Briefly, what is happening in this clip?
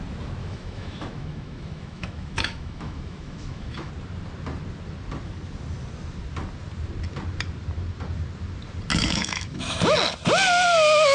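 Small hand-held rotary tool with an abrasive sanding disc whining at high speed as it sands the metal fuel pump sender cover. Its pitch dips and wavers as the disc is pressed onto the metal. It stops and spins back up a few times.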